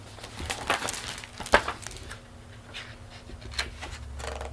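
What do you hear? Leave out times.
Pages of a picture book being handled and turned: soft paper rustling with a few sharp snaps.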